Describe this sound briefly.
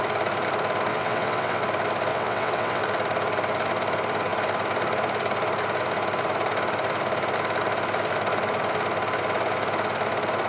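Super 8 cine projector running: a steady, very fast mechanical clatter from the film-advance mechanism over a constant motor whir.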